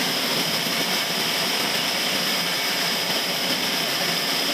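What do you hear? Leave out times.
Log band sawmill running steadily.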